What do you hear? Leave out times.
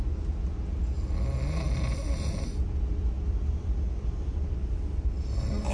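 A sleeping person snoring.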